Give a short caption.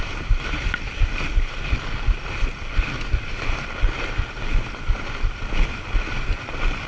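Fat bike rolling along a packed-snow trail, heard from a handlebar-mounted camera.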